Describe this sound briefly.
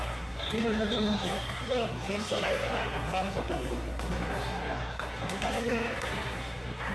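Table tennis rallies: ping-pong balls clicking against paddles and table tops at irregular intervals, over background voices talking and a steady low hum.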